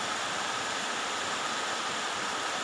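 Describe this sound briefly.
Heavy rain pouring down steadily onto a paved road, a dense, even hiss that holds the same level throughout.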